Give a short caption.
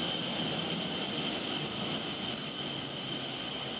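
E7 series Shinkansen train pulling slowly into the platform.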